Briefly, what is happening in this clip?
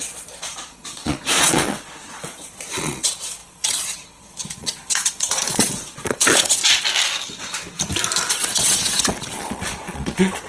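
Kittens playing on a hardwood floor: paws scampering and small toys knocked about, in scattered light knocks and skitters.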